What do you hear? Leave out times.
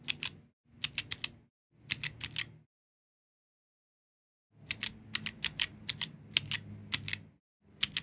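Georgi stenographic keyboard keys clacking as steno chords are pressed and released, in short clusters of clicks.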